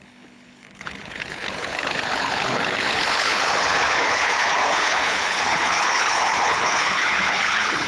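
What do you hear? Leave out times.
Electric model trains running on the layout track: a steady whirring rumble of motors and wheels on rail.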